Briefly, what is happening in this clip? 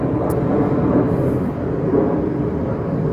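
Steady outdoor rumble of vehicle noise.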